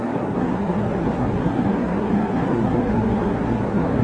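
Steady rumble with a low electrical hum: railway noise on a station platform, with no single event standing out.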